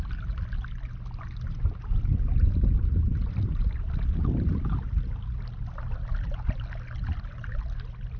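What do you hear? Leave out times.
Water trickling and lapping against the hull of a small boat moving slowly along a river, over a steady low hum.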